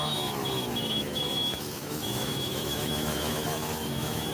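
Motorcycle engines and a dense street crowd, with a steady shrill high tone over them that breaks off briefly a few times in the first two seconds.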